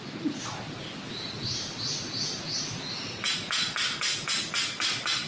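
A small bird sings a short phrase of about five quick repeated high notes. Then comes a rapid run of about eight sharp, ringing metallic strikes, about four a second, a tent peg being hammered in. A rustle of tent fabric follows near the end.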